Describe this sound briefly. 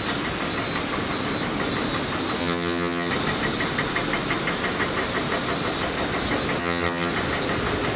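Steady rushing of water, with a fast, even ticking higher up.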